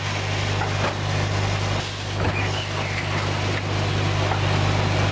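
Cat-litter bag-filling packing machine running: a steady mechanical din with a strong low hum, and a few light knocks.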